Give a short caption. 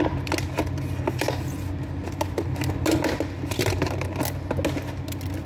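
A stiff clear-plastic clamshell pack being opened by hand: an irregular run of sharp plastic cracks and clicks. A steady low hum runs underneath.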